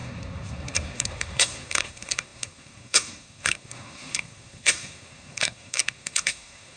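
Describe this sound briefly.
Black Cat Magnum Flasher strobe fireworks going off in a long run of sharp pops at uneven intervals, some of them loud.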